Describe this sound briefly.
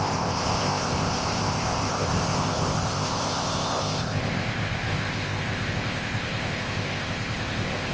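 Steady rushing of wind on the microphone and flowing water in concrete fish-hatchery raceways.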